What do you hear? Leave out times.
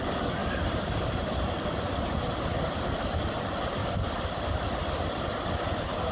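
Steady rush of river water pouring over a weir, an even noise with a low rumble underneath.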